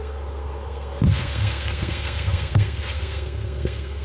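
Insects buzzing and chirping in the background, a faint steady pulsing with a low hum. Two short dull thumps about a second and a half apart stand out above it.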